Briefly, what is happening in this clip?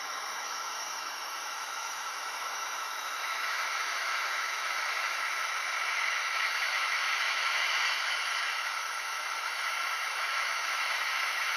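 Hot-air heat gun blowing on a laptop mainboard's graphics chip to reflow its solder.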